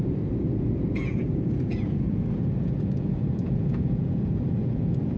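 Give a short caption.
Steady cabin roar of an Airbus A320 in flight, engine and airflow noise heard from a window seat.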